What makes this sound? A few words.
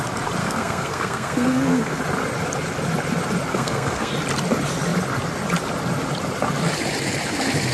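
stream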